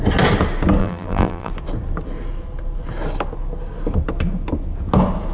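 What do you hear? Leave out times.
The clear plastic filter bowl of a steam-vacuum cleaner is handled and slid back into its slot, giving scattered plastic knocks, scrapes and clicks.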